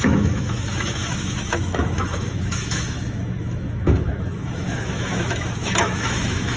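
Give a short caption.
Empty plastic PET bottles dropped into a bag-lined recycling bin, each landing with a sharp clatter on the bottles already inside.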